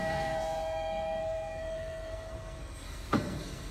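Regio passenger train pulling out of the station, heard from on board. Wheels knock over rail joints and points, once at the start, again about three seconds in and near the end. Over a low rumble, several high steady ringing tones hold and fade out about three seconds in.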